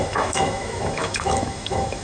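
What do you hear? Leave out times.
A person chewing a mouthful of frozen homemade kulfi, close to a clip-on microphone, with small scattered mouth clicks.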